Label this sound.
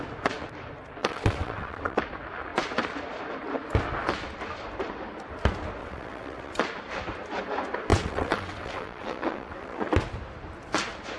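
fireworks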